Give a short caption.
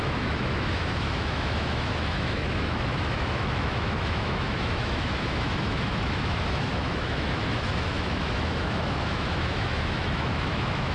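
Light aircraft in flight, heard as a steady, unbroken mix of engine and rushing air that is heaviest in the low range.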